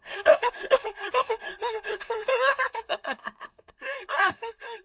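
A man laughing hard in quick, high-pitched bursts, with a brief pause about three and a half seconds in before the laughter starts again.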